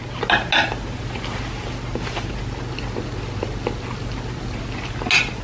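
Metal fork clinking against a ceramic plate while scooping food: two quick clinks about half a second in and one more near the end.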